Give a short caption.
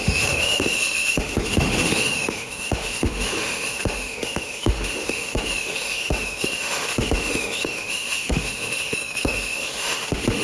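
Fireworks going off in a long series.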